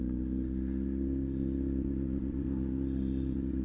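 Kawasaki Z900's inline four-cylinder engine running at a steady, unchanging speed, with no revving.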